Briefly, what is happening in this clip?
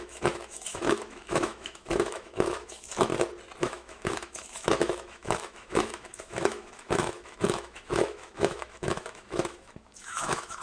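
A person chewing a mouthful of hard clear ice.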